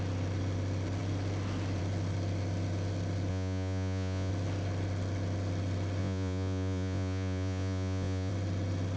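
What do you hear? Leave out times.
Heavy diesel engine running unevenly, its pitch rising and falling.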